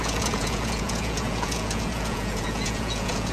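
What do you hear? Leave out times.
Farm tractor engine running at a steady speed, heard up close from the machine, a constant low rumble with an even hum and light rattling.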